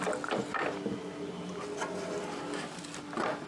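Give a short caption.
Plastic Littlest Pet Shop toy figures being handled on a tabletop among shredded paper grass: a run of irregular clicks, taps and rustles.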